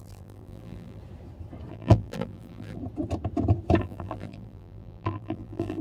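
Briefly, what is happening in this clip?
Scattered clicks, rattles and rustling of hand work on a winch contactor: wires being handled and a screwdriver turning the contactor's mounting screws into plastic.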